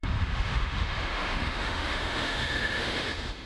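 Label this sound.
car interior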